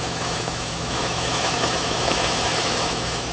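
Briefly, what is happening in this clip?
Oxy-acetylene cutting torch hissing steadily as it flame-cuts through the steel flange of an I-beam.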